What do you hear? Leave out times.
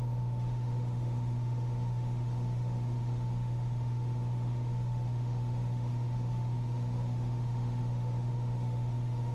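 Piper Saratoga's six-cylinder Lycoming piston engine and propeller running steadily in flight, a constant low drone heard inside the cabin.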